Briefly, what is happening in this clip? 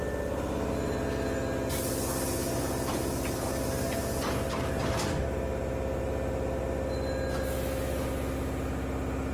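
Hankyu 5300-series electric train car with a steady hum of several held tones.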